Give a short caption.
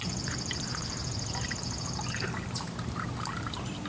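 Small birds singing short, high, rapid trills several times over a steady low hum, with a few sharp clicks and taps from camp cooking gear being handled.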